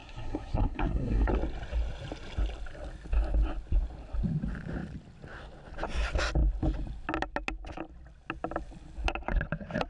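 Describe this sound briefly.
Water sloshing around an action camera's waterproof housing, heard underwater and at the surface, with frequent knocks and clicks from handling.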